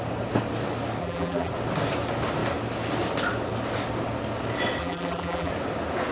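Steady rumbling room noise with a low hum that fades about four and a half seconds in, and a light knock or two.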